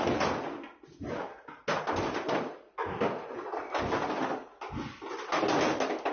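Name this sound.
metal sheets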